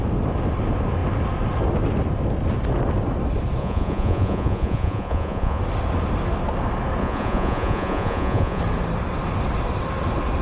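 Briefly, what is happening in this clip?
Steady city traffic and road noise with low wind rumble on the microphone of a moving bicycle.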